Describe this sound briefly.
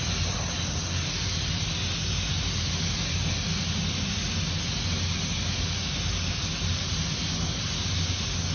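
Compressed-air paint spray gun hissing steadily as it lays down a coat of base colour.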